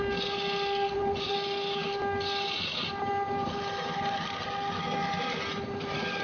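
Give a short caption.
Wood lathe running while a hand-held turning tool cuts the spinning wooden blank.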